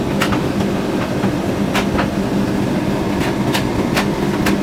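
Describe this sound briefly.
Light, irregular clicks and taps of a glass and a plastic tumbler being handled, over a steady low hum.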